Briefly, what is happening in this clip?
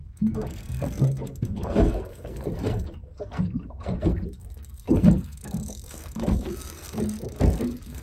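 Spinning reel being wound in on a fishing rod, its gear mechanism running in uneven spells as line is retrieved.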